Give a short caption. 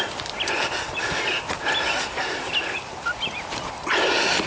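A wheeled log splitter, its engine off, being hauled by hand over grass.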